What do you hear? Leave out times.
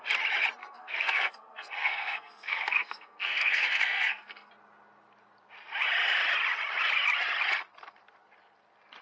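Scale RC rock crawler's motor and drivetrain whirring in stop-start bursts of throttle as it crawls over rocks.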